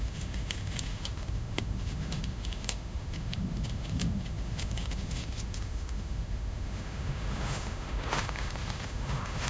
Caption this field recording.
Collecte de graines accroupi sous le savonnier du Jardin Vagabond, quelques insectes dans la haie, oiseaux discrets de passage, une travailleuse du jardin circule avec sa brouette, la conversation s'engage. bouscarle au loin. Beaucoup de moustiques je m'en tire avec une dizaine de piqures et quelques morts par claque!